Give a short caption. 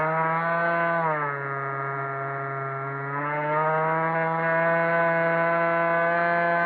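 Multiplex EasyStar 3 RC plane's electric motor and pusher propeller running, heard close up from the onboard cockpit camera.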